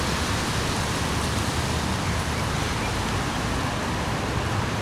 St Marys Graveyard, Oakley, UK - Napping in Graveyard
Crows and creaking trees during a windstorm while I napped, exhausted from a long bike ride, at a graveyard of a 14th century church.